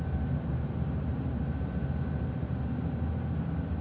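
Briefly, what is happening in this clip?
A ferry's twin Scania DI13 marine diesel engines running steadily at cruising speed, heard from inside the passenger cabin as a loud, even low drone with a thin steady tone above it.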